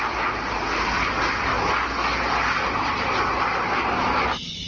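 Jet engines of a Sukhoi Su-27 fighter in flight: a loud, steady rushing noise that cuts off abruptly about four and a half seconds in.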